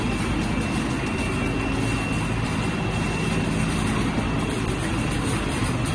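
Steady running noise of a PET bottle sorting line: the conveyor and sorting machinery give a dense, even drone with a low hum and a thin, steady high whine.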